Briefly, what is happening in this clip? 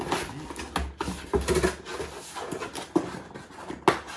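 Cardboard box flaps and a thin white protective wrap rustling and scraping as a laptop is slid out of its box, with irregular crinkles and a few sharper crackles.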